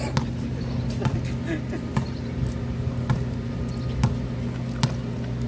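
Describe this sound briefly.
A basketball bouncing on an outdoor hard court in repeated sharp thuds as players dribble and pass, with players' voices and shouts now and then, over a steady low hum.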